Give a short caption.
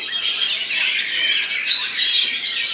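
Many caged oriental magpie-robins singing at once: a dense, unbroken chorus of quick, overlapping warbling phrases, with faint voices of people underneath.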